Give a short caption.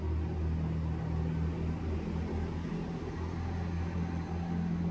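Diesel multiple unit's engines running with a steady low drone as the train pulls out of the platform.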